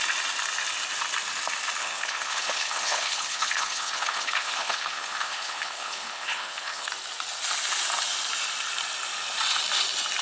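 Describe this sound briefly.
Fish fillets frying in oil in a steel pan, a steady sizzling hiss with small crackles.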